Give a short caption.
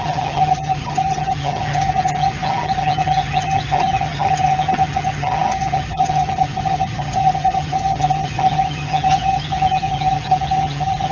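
Morse code (CW) tone from a ham radio transceiver: one steady pitch keyed on and off in quick dots and dashes, with a steady low hum underneath.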